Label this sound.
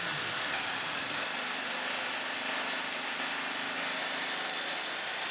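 rock drill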